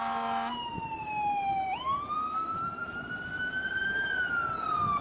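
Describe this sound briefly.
Fire engine siren wailing, its pitch rising and falling over and over as the truck passes.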